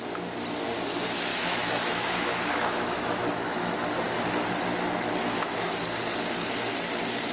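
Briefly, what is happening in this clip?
Zeppelin NT airship's propeller-driven piston engines running steadily close by.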